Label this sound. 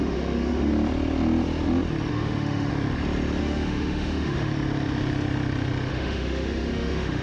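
motorcycle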